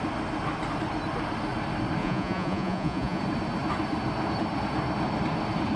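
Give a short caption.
Class 60 diesel locomotives, Mirrlees eight-cylinder engines, running with a steady drone as loaded hopper wagons are hauled through the sidings.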